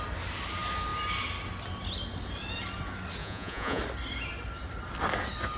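Birds chirping and calling in an outdoor enclosure, with a faint steady high tone in the background. A few louder, short sounds come near the end.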